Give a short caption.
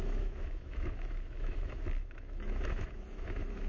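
Toyota Tacoma pickup's engine running as the truck drives over sand, heard from inside the cab: a deep rumble with engine tones that drift up and down.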